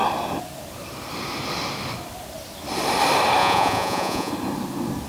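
A woman breathing deeply and audibly while holding a yoga pose. A loud breath ends just after the start, a softer one follows, and another long loud breath comes about three seconds in.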